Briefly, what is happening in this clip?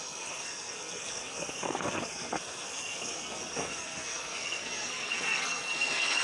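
F-35C Lightning II's single Pratt & Whitney F135 turbofan on carrier landing approach.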